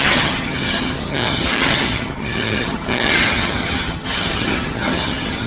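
A person breathing heavily close to the microphone, quick breaths about one a second.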